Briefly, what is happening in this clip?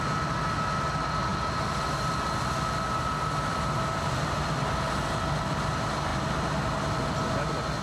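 Claas Dominator 85 combine harvester running steadily while harvesting grain.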